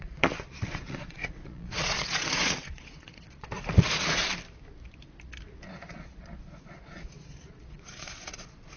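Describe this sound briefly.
Translucent protective wrapping crinkling and rustling in several bursts as a boxed item is handled, with three sharp knocks spread through.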